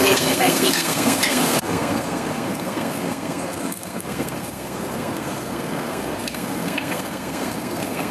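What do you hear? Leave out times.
Shredded cheese and meat sizzling on a hot Korean barbecue grill plate, a steady hiss.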